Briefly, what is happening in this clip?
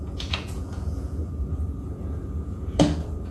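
Scattered clicks and knocks of an electric scooter's rear wheel and fork parts being handled, with two sharper knocks.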